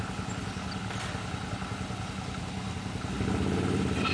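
ATV engine idling steadily, then revving up and getting louder about three and a half seconds in as the quad pulls forward.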